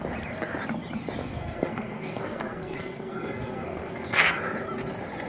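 Footsteps walking on a concrete sidewalk, with a sharp click about four seconds in.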